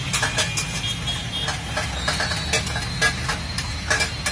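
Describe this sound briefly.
Spatula clacking and scraping against a frying pan at irregular intervals as an egg dish is stirred, over a steady low rumble.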